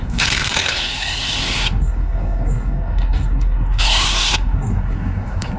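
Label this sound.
power drill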